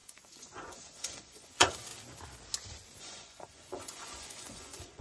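African bull elephant feeding close by: irregular rustling and tearing of grass and leafy shrubs, with a handful of sharp snaps, the loudest about one and a half seconds in.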